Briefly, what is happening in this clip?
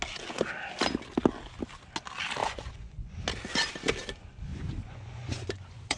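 Rocks clattering and scraping as a hammer pries and flips them, with irregular sharp knocks of stone on stone.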